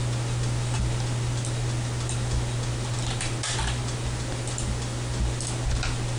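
A handful of faint, scattered computer mouse clicks, over a steady low hum.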